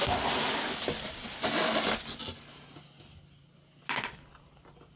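Packing material rustling and crinkling for about two and a half seconds as the contents are lifted out of a shipping box, then quieter handling with one sharp knock about four seconds in.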